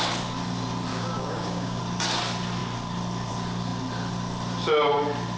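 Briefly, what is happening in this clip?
Steady low hum of a liposuction suction pump.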